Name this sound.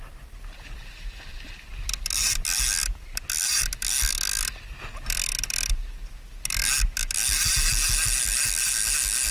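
fishing reel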